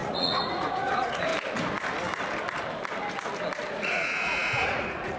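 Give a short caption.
Basketball game sounds in a gym: a ball dribbling on the hardwood floor and spectators' voices.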